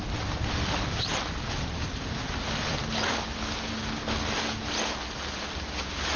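Tent fabric rustling and swishing as it is shaken and gathered up by hand: about four separate swishes a second or two apart, over a steady low rumble of wind on the microphone.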